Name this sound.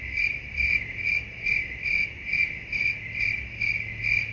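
cricket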